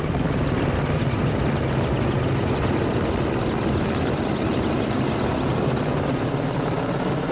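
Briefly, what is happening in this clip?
AgustaWestland AW101 Merlin helicopter flying, its rotor thudding under a high turbine whine.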